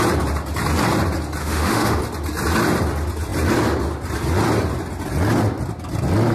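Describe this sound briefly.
Supercharged V8 with a roots-type blower on top, running loud and rough.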